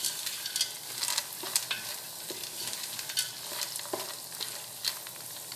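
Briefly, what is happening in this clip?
Wooden spoon stirring dry white beans into sizzling sausage and bacon in a pressure cooker: a steady frying sizzle with irregular scrapes and knocks of the spoon and beans against the pan.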